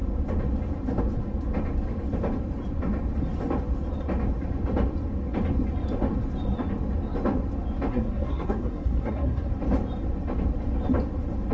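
Cabin running noise of a Tobu 500 series Revaty electric train under way: a steady low rumble with light, irregular clicking from the wheels on the track.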